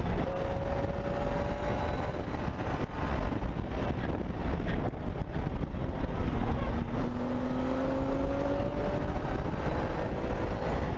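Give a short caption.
Motorcycle engine running hard at highway speed, its pitch climbing slowly in several long stretches with breaks between as the bike accelerates, under heavy wind rushing over the microphone.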